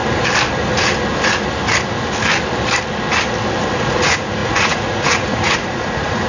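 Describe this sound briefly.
Food frying in oil in a pan with a steady sizzle.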